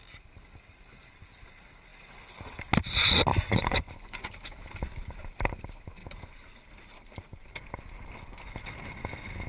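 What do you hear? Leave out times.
Water sloshing and gurgling along the hull of a small sailboat under sail.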